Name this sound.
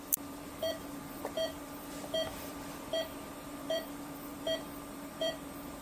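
patient monitor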